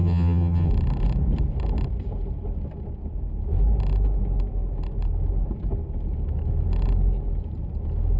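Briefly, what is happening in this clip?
Subaru Impreza RS's flat-four boxer engine heard from inside the cabin under hard driving.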